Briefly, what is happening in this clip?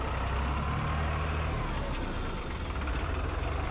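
A heavy engine running steadily, with a few faint rising and falling squeals over it.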